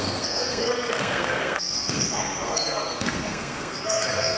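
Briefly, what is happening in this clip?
Live basketball game in a hall: the ball bouncing on the hardwood floor, sneakers making many short high squeaks, and players calling out, all echoing in the gym.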